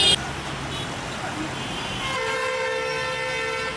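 A vehicle horn gives one steady blast of about a second and a half, a little past the middle, over a low background of street traffic. The opening fraction of a second holds loud speech that cuts off abruptly.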